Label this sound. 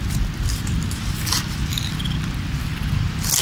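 dry leaves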